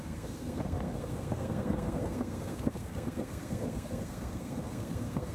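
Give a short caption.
Motorcycle engine running steadily as the bike is ridden along a road, heard from the rider's seat, with wind buffeting the microphone.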